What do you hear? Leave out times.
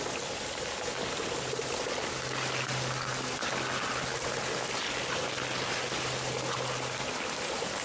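Light rain pattering, with scattered drops ticking close by.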